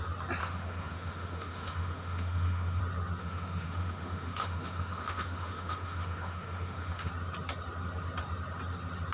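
Light clicks, taps and scrapes of a screwdriver working the terminal screws of a plastic switch-and-socket board, a few sharper clicks standing out near the middle and near the end, over a steady background hum.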